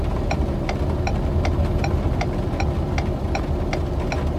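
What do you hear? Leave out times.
A vehicle's turn-signal or hazard flasher ticking at a steady, even pace inside the cab.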